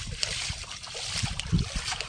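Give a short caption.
Shallow floodwater splashing and sloshing as a cast net is hauled in through it by hand, with irregular low thumps of water.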